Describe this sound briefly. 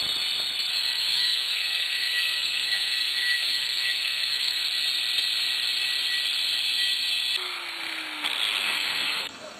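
Angle grinder running hard against the steel end of an empty propane tank, a steady high grinding noise.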